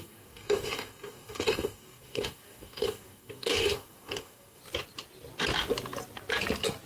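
Ceiling fan motor being knocked to split its casing apart: irregular knocks and clatter about once a second, the loudest about three and a half seconds in, as the two halves of the casing loosen.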